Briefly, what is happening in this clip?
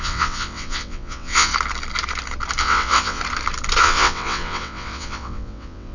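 Hands opening a box of trading cards: paper wrapper tearing and packaging crinkling and scraping in irregular strokes.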